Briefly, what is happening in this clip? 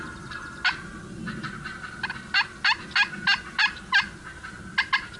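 Turkey cutting.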